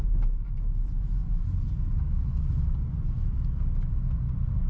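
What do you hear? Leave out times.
Renault Trafic van driving, heard from inside the cab: steady engine hum and road rumble.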